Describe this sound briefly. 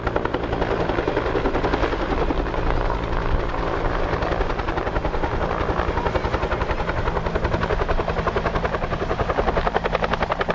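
Bell UH-1 (Huey) military utility helicopter flying in low overhead, its two-bladed rotor beating in a rapid, steady chop that stays loud.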